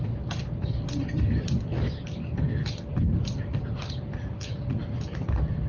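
A jump rope slapping the concrete pavement on each turn as someone skips, a steady rhythm of sharp slaps at about two a second, with a few duller thumps in between.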